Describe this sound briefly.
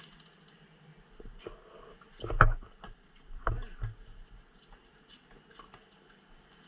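A basketball thudding on a concrete court a few times.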